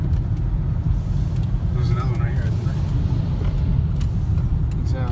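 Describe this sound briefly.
Steady low road and engine rumble heard inside the cabin of a moving car.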